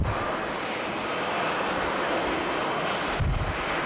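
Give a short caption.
Boeing 777 twin-jet airliner at takeoff thrust on its takeoff roll and lift-off.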